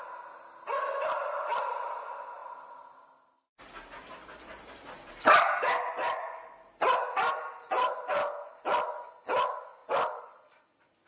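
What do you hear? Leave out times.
A spaniel search dog barking.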